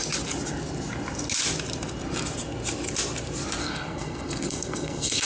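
Small plastic camera accessories and packaging being handled on a stone counter: scattered light clicks, with two short, louder rasps of plastic, about one and a half seconds in and again near the end.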